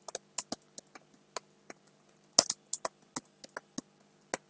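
Computer keyboard typing, faint: a dozen or more irregular keystrokes, with a short pause about two seconds in.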